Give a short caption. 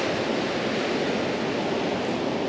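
Sea surf breaking and washing up a sand and shingle beach.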